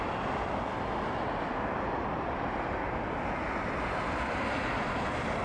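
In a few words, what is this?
jet airliner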